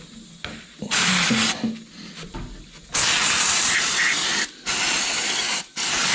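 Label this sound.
spray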